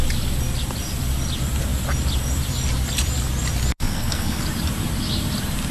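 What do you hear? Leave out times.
Outdoor ambience.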